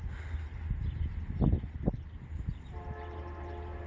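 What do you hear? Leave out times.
A Canadian National freight locomotive's horn sounds in the distance as the train approaches.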